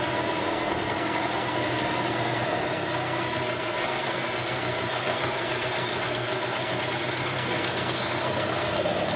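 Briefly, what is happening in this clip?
Hangkai 15 hp two-stroke outboard motor running steadily with its lower unit in a tub of water.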